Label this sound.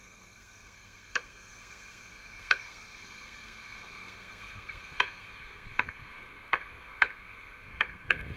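clicks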